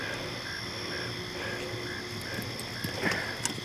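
Night-time chorus of calling insects and frogs: a short call repeats about three times a second over a steady high trill. A few faint clicks come near the end.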